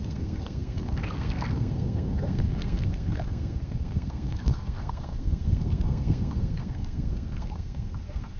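Wind rumbling on the microphone over shallow water, with scattered faint small splashes and trickles.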